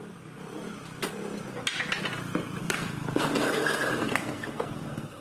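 Motor scooter engine running and growing louder as it passes close, with a few sharp knocks, then a loud scraping crash as the scooter goes down on its side on the road.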